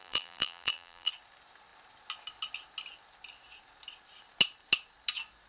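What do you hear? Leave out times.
A metal spoon clinking and scraping against a ceramic cup in many quick light taps as beaten egg is scraped out of it into a frying pan.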